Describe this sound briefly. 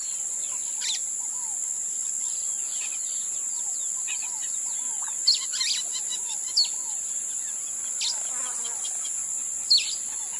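Birds chirping with short, quick calls, a few louder sharp chirps standing out, over a steady high-pitched insect drone. The sound fades in after a brief silence.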